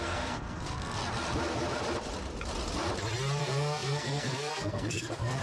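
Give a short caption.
Petrol handheld leaf blower running steadily at high throttle, blowing grass clippings off lawn and footpath; the sound changes abruptly several times.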